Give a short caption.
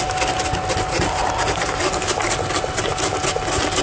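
Goat eating chopped alfalfa hay from a plastic feed pan: a steady run of small irregular crunches and rustles as it chews and noses through the feed.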